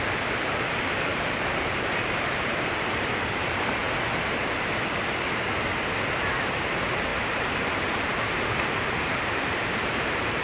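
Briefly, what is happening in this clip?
Steady rush of water from a waterfall and its rocky stream.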